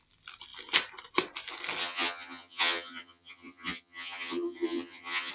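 Packaging crinkling and tearing as a parcel is unwrapped, in irregular rustles and rips.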